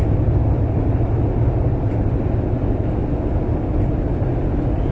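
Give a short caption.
Steady low road and engine rumble inside the cab of a vehicle driving at highway speed.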